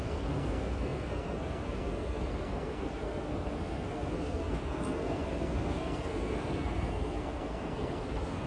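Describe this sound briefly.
R160A-1 subway car running along elevated track, heard from inside the car: a steady low rumble of wheels on rails, with a few faint clicks.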